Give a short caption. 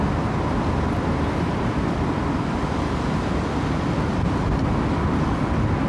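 Steady low rumble of outdoor background noise.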